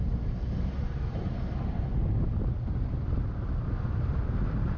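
Low, uneven rumble of a Mazda CX-9 driving across soft, rutted sand, mixed with wind buffeting the microphone.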